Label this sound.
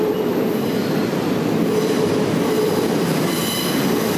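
freight train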